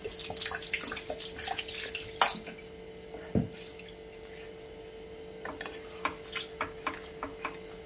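Wooden spatula stirring vegetables through a thin, freshly watered curry gravy in a pan: light wet splashing and small clicks against the pan. There is one louder knock about three and a half seconds in.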